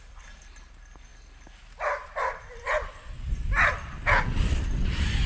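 A dog barks five times, three quick barks about one and a half seconds in and two more about a second later. Under the barking, a low rumbling noise builds from about halfway through and keeps going.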